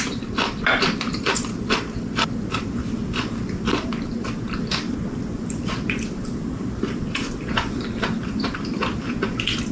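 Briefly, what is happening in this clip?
Close-up sounds of a person eating: chewing, biting and crunching.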